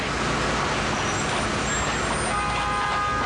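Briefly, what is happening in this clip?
Dense city street traffic noise.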